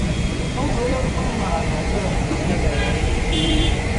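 Street ambience: a steady low rumble of traffic with indistinct voices of people talking, and a brief high tone about three and a half seconds in.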